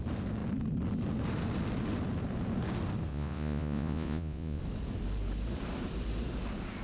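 Airflow buffeting a camera microphone held out on a stick by a paraglider pilot in flight: a loud, steady rush of wind noise, heaviest in the low range.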